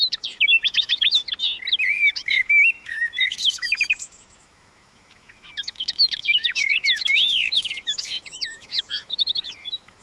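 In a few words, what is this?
bird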